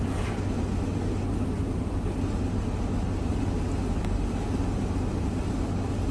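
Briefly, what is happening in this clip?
Steady low drone of a vehicle cruising at highway speed, heard from inside the cab: engine hum and tyre noise.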